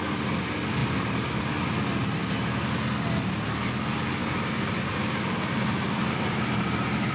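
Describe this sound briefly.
Sonalika DI-50 RX tractor's diesel engine running steadily at an even pitch, heard close up from the driver's seat.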